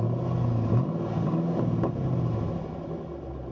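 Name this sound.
car engine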